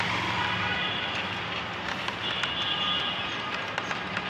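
Busy street traffic, with motorcycle and car engines running as they pass close by.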